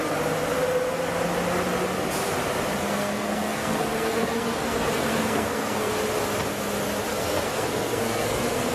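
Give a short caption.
TGV high-speed train rolling slowly past.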